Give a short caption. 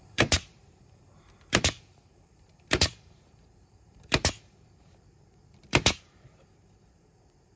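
Pneumatic nail gun firing nails to fasten a wooden frame rail to plywood.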